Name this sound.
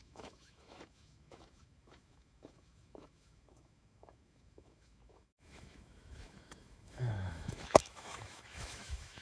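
footsteps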